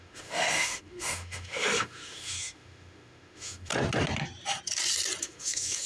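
Handling noise: the plush Santa toy's fur and its paper tag being rubbed and rustled by hand, in a string of short scrapes. The loudest burst comes about three and a half seconds in.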